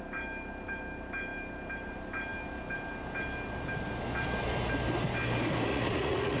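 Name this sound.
crossing bell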